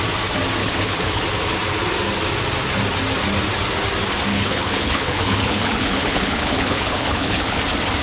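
Small garden waterfall: a curtain of water pouring over a rock ledge and splashing into a pond below, a steady, even rush.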